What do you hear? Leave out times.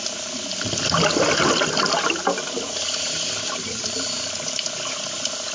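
Scuba regulator breathing underwater: a short hiss on each inhale.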